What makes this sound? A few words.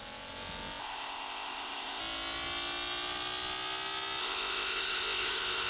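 siren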